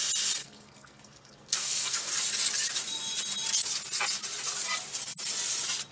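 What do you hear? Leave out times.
Water hissing from a garden-hose spray nozzle aimed into a car's wheel well, rinsing the suspension and brake parts.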